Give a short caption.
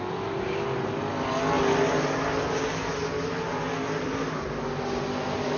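A field of dirt-track race cars racing at full throttle.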